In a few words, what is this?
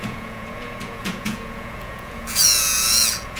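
servo motor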